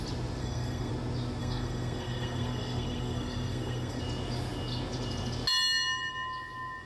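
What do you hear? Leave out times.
Steady low rumble of the standing train's diesel locomotive idling at the platform.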